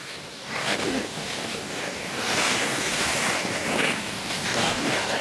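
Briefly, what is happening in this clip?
Skis sliding and scraping over packed snow, mixed with wind rushing over the phone's microphone. The noise grows gradually louder over the stretch.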